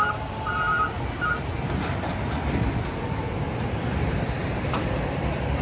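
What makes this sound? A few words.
concrete mixer truck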